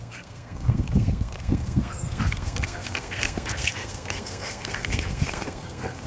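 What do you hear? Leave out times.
Yellow Labrador puppy tussling with a ring toy in the grass: scuffling and rustling with small puppy noises throughout.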